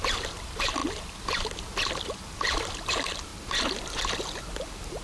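A walk-the-dog topwater musky lure twitched across calm water, popping faintly in a steady rhythm of about two pops a second.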